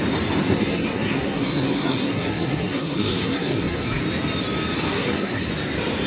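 Open-top freight wagons rolling slowly past: a steady rumble and rattle of steel wheels on rails, with a faint high wheel squeal through the middle.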